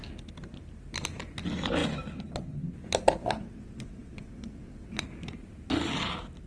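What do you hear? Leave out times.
Intermittent clicks, taps and scrapes of a spoon filling paper liners in a metal muffin tin with thick blueberry muffin batter, in about eight short bursts.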